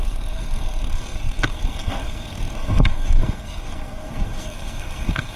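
BMX bike being ridden along a paved street: a low, steady rumble of riding, broken by a few sharp knocks and rattles from the bike. The loudest knock comes about three seconds in.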